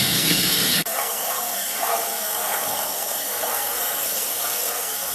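The electromechanical stepper-motor driver and gear train of a Boeing 707 CPA-24 navigation computer running: a steady whirring hiss. It changes abruptly about a second in, losing its lower part.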